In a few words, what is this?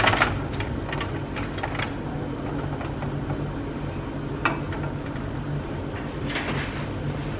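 water tap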